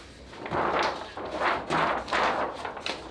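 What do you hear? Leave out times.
Large sheets of paper rustling and crinkling with irregular crackles as a roll of plotter-printed paper is pulled out and unrolled.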